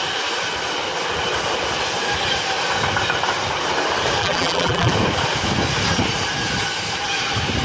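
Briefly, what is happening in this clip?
Freight train of intermodal container wagons hauled by electric locomotives passing close by.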